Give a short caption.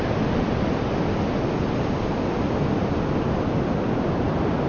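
Atlantic surf breaking and washing up the beach: a continuous rushing wash of waves.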